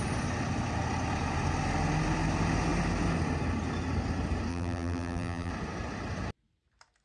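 Semi-trailer truck's diesel engine running as the rig drives slowly, steady with a slight rise in pitch partway through. It cuts off abruptly about six seconds in, leaving a few faint clicks.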